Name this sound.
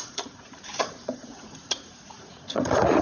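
voice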